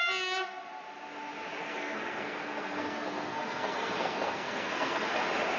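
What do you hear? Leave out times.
PESA Elf EN76 electric multiple unit pulling away on a loud departure. Its traction motors whine, rising in pitch in steps.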